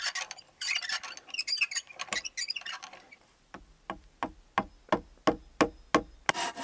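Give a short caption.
Hand tools working wooden log poles.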